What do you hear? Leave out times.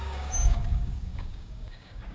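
A door being pushed open and swinging shut.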